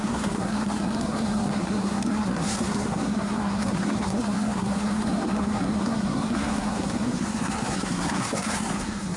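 Small outboard motor on an inflatable boat running steadily at low speed, with some water splashing from a hooked lenok thrashing at the surface.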